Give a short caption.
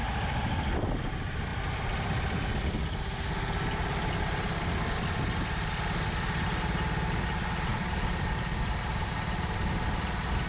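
1969 Martin Markham Colt tractor's 1.0-litre petrol engine running steadily as it pulls a plough.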